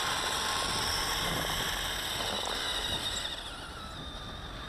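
Small battery-powered electric motor and track of a toy RC snowmobile running on snow, a faint high whine over a steady hiss that drops a little in pitch and fades out about three and a half seconds in as the sled moves off.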